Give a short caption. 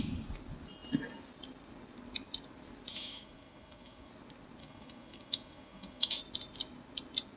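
Small magnetic balls clicking and snapping together as fingers pull them apart and press them into clusters.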